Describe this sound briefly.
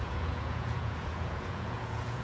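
Steady low mechanical rumble with a faint hum underneath.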